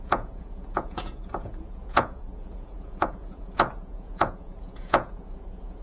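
Knife chopping a green chili pepper finely on a plastic cutting board: about a dozen sharp knocks of the blade on the board, unevenly spaced at roughly two a second.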